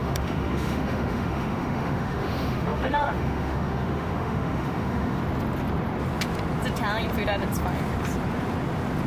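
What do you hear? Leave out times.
Steady low roar of an airliner cabin in flight, from the engines and the air rushing past.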